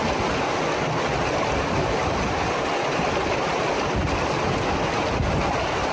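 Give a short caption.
Creek water flowing and splashing steadily over rock in a sandstone canyon, with a few faint low thumps.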